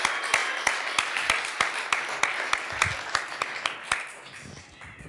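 A congregation applauding: many people clapping together, the clapping thinning out and dying away in the last second or so.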